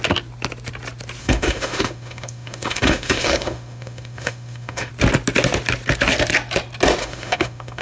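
Plastic clamshell VHS case handled and turned over on a bed: irregular rustling and scraping with scattered plastic clicks, one sharp loud click about six and a half seconds in. A faint steady low hum runs underneath.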